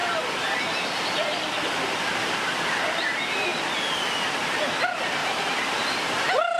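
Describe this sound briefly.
White-rumped shama (murai batu) singing scattered whistled notes.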